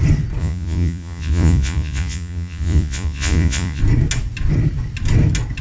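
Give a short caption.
Back of a laminated Japanese steel blade rubbed quickly back and forth under finger pressure on a wet, slurried sharpening stone.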